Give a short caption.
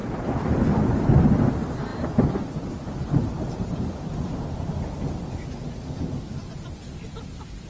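Close thunderclap.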